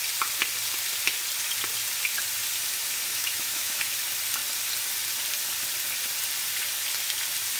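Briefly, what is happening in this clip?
Eggplant slices and bone-in lamb frying in hot sunflower oil.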